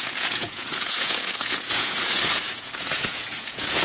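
Bubble wrap crinkling and crackling as it is handled and pulled away by hand, with many small irregular crackles.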